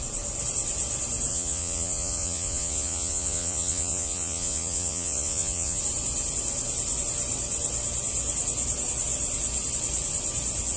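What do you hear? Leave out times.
Steady high-pitched trilling of insects, unbroken throughout, over a low steady rumble.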